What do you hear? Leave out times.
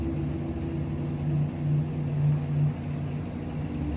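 Floating crane's deck machinery running loudly and continuously while the anchor is heaved up, with several engine tones shifting up and down in pitch over a low throb that comes and goes.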